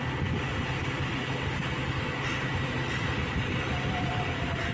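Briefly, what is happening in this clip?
XCMG truck crane's engine running steadily while the crane holds a duct section aloft, a low rumble with a thin steady high whine over it.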